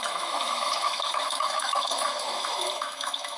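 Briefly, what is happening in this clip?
Coffee machine running: a continuous, uneven watery noise with many small clicks and ticks.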